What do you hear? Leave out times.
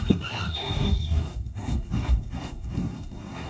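Soft footsteps of a person walking in socks on carpet.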